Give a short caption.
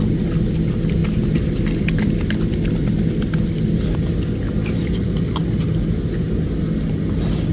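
A dog chewing and biting into a raw chicken quarter with yam puree, in short wet clicks and crunches.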